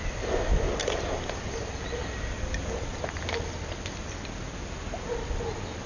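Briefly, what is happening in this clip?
Insects droning outdoors.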